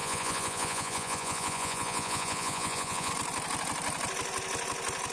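Single-cylinder diesel engine driving an irrigation water pump, running at a steady speed with a rapid, even chugging beat.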